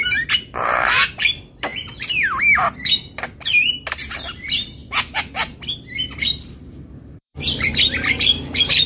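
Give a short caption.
Male Javan myna (jalak kebo) singing a fast, unbroken stream of short, sharp calls and whistles.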